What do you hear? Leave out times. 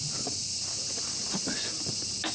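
A loud, steady chorus of cicadas, heard as a high hiss that never lets up, with scattered light clicks and knocks of camp gear being handled.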